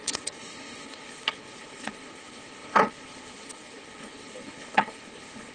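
A few scattered clicks and taps from paper and plastic packaging being handled and set down on a table, with one sharper knock about two and a half seconds in.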